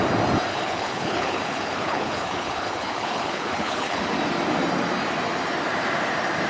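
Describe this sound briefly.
1953 Convair CV-340's two Pratt & Whitney R-2800 radial piston engines turning its propellers at taxi power.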